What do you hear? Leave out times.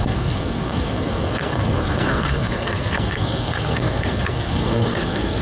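Steady high-pitched drone of insects, with a few faint scattered clicks.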